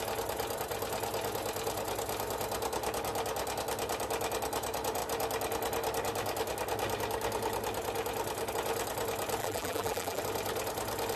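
Sewing machine running steadily at a fast, even speed, its needle stitching continuously as the fabric is guided by hand to sew a line of free-motion thread painting.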